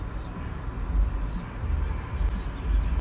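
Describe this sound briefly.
Low, uneven rumble of street traffic and idling vehicles, with faint voices.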